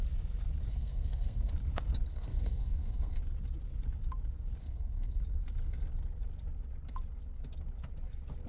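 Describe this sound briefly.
A car driving: a steady low engine and road rumble, with light rattling and clicking over it.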